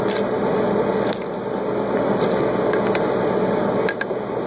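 A handful of light, sharp clicks from the piston rings of a 1987 Mercury 60 hp outboard being pressed in through the cylinder port and springing back, a sign of good ring spring tension. A steady background hum runs underneath.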